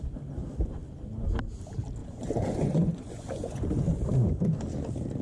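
Wind buffeting and rustling handling noise on a body-worn camera microphone aboard a bass boat, over a steady low hum, with a single sharp click about one and a half seconds in.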